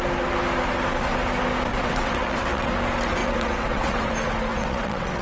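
Scania N230UD double-decker bus running on the road, heard from inside the saloon: steady engine and drivetrain noise with a whining tone that sinks slightly and fades out near the end.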